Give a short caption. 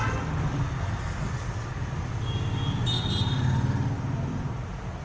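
Steady low rumble of background traffic.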